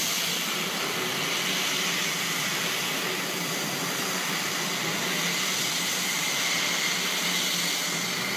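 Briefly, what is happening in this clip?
CNC laser cutter cutting stainless steel.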